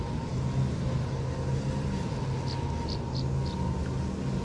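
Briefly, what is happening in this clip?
A motor engine running steadily with a low drone.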